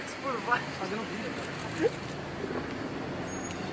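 Scattered shouts from a crowd of photographers over steady street traffic noise, with a car engine idling close by.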